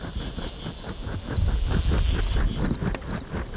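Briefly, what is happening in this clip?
Experimental ambient sound piece built from insect-like textures.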